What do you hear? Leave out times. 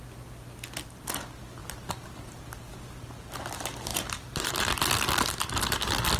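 Clear plastic wrapping being crinkled and torn off a spiral notebook.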